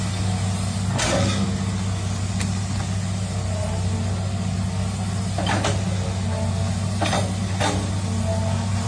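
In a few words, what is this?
excavator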